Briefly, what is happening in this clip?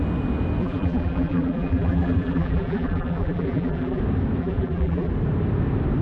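Jet noise from a twin-engine airliner on final approach.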